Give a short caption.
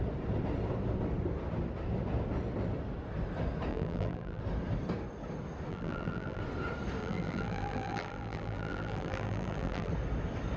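R188 subway train of the 7 line pulling out along elevated track.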